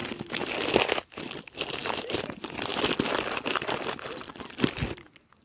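Plastic crisp packet crinkling and rustling close to the microphone as a hand rummages in it; the rustling stops about four and a half seconds in.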